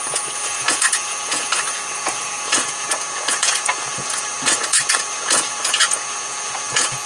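Knife tapping on a plastic cutting board as raw chicken breast is cut into pieces: faint, irregular taps, a few a second at most, with a couple of louder ones, over a faint steady hum.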